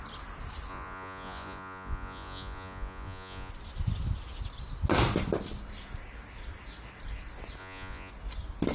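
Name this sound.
axe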